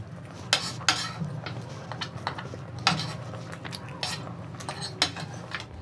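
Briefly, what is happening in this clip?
Metal fork and spoon clinking and scraping against plates of macaroni while eating, in irregular sharp clinks.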